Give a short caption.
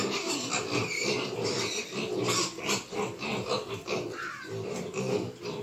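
A pen of weaned piglets grunting and squealing together.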